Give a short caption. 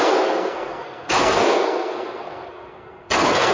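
A few light clicks.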